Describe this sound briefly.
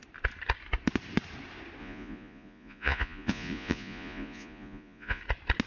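Aerial fireworks shells bursting one after another.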